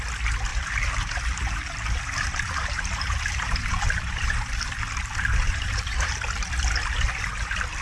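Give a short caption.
Small forest brook flowing and trickling over a low step of stones and roots: a steady splashing babble of water.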